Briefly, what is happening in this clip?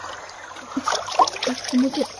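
Hands sloshing and splashing through shallow stream water among stones, over the steady trickle of the stream.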